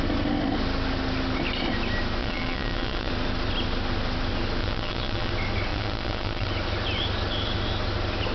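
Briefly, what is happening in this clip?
Small birds chirping in short, scattered calls over a steady low hum.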